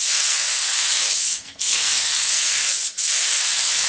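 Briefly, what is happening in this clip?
Compressed-air spray gun with a suction-feed cup spraying acrylic paint onto car body panels.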